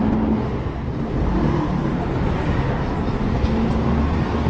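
Steady street traffic rumble.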